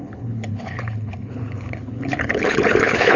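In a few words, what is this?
water splashing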